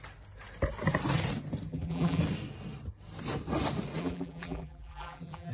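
Rustling and scraping as a handheld phone is carried and moved about, with a sharp knock about half a second in.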